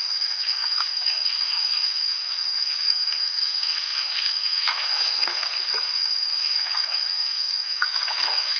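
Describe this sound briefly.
Steady shrill drone of forest insects, one high tone over a hiss, with water splashing and sloshing here and there as a man wades and works a net in a shallow stream.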